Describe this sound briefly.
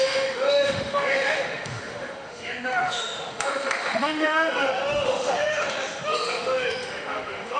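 Live basketball game in a reverberant gym: a ball bouncing on the hardwood floor, sneakers squeaking, and indistinct shouting from players and spectators.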